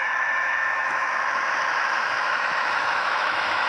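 H0-scale model freight wagons rolling along the track: a steady rattle and scrape of small metal wheels on the rails, with a faint thin whine in the first second or so, growing slightly louder as the wagons pass.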